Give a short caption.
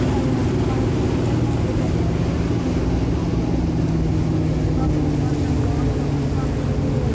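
Wind buffeting the microphone over the running engine and water noise of a lake passenger ferry.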